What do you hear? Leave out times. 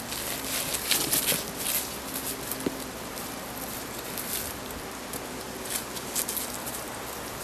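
Scraping and rustling of someone climbing a birch tree.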